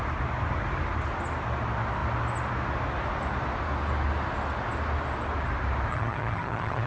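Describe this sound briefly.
Steady low hum of city traffic.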